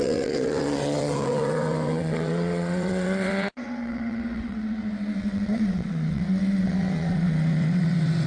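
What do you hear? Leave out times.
Motorcycle engines accelerating through a hairpin bend and passing by, the engine note climbing and falling as the riders work the throttle and shift gears.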